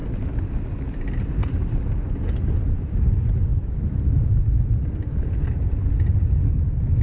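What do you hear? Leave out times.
Heavy wind buffeting on the camera microphone.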